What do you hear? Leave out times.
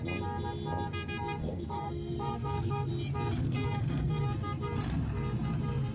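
Engines of classic cars running in a slow-moving line, with car horns honking over and over from several vehicles.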